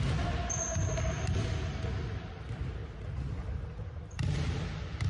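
Basketball bounces on a hardwood gym floor in a large hall: several thuds in the first second and a half, then a louder impact about four and a half seconds in as a shot comes down at the rim. A brief high squeak about a second in.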